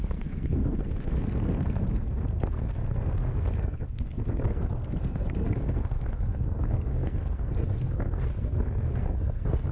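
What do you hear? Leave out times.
Mountain bike descending a dirt downhill trail at speed: heavy wind buffeting on the microphone over the rumble of knobby tyres on dirt, with frequent short rattles and knocks from the bike as it hits bumps and roots.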